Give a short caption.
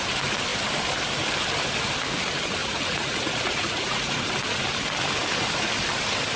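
Rainwater spilling over a rock ledge in a small waterfall and dripping from the overhang: a steady splashing rush of water with a few sharper drips.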